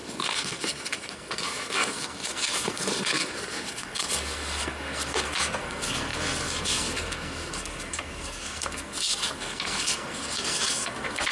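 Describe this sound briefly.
Stiff printed paper from an origami craft book rustling and crinkling as it is handled, unfolded and creased by hand, with frequent short crackles throughout.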